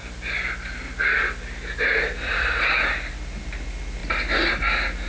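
Stifled, breathy laughter: a string of short puffs of breath, about six of them, with no words.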